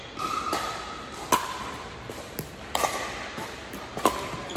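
Pickleball paddles hitting a hard plastic ball in a rally: three sharp pops about a second and a half apart, each with a brief ring, and fainter ticks between them. A short high squeak sounds about half a second in.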